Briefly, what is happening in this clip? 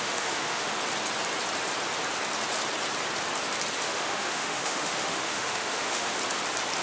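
Steady rain falling and pattering on surfaces.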